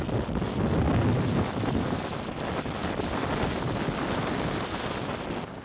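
Strong, gusty wind from an approaching severe thunderstorm blowing across the camera microphone. It makes a loud, rushing buffeting noise that is strongest about half a second in and eases a little near the end.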